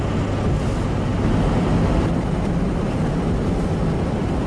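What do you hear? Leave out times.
A vehicle driving on a snow-covered road, heard from inside the cab: steady engine and tyre noise with a low hum underneath.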